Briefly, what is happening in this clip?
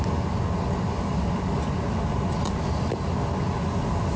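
Steady drone of an airliner cabin, a constant hum of the aircraft's air and engine systems.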